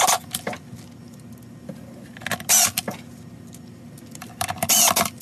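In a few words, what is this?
power screwdriver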